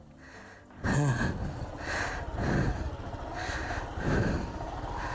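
Motorcycle engine running at low speed with repeated throttle blips, setting in suddenly about a second in after a quiet moment.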